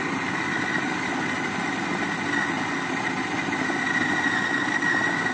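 Kenwood food processor motor running steadily at full speed, its blade chopping raw chicken pieces into a paste. A steady high whine sits over the even motor hum.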